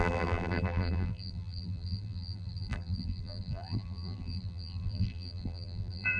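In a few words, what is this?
crossing bell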